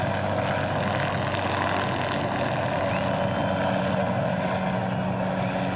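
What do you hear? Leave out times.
Small helicopter lifting off and climbing away, its rotor and engine running loud and steady.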